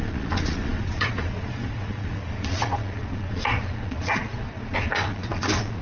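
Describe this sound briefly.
Chef's knife cutting an onion on a cutting board: irregular sharp knocks of the blade and handling on the board, about ten in all, over a steady low hum.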